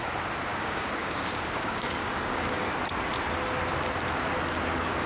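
Steady outdoor background noise with a low hum underneath and a faint thin tone near the end.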